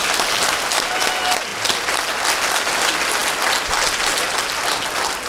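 Congregation applauding, many hands clapping at once.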